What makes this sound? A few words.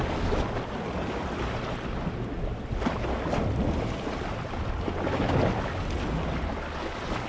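ocean waves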